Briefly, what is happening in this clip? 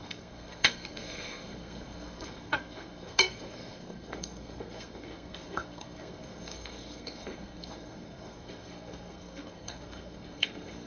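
Forks clinking and scraping against ceramic plates as several people eat, in scattered, irregular clinks over a faint steady hum.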